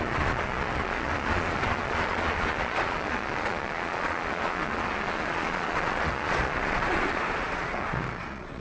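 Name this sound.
audience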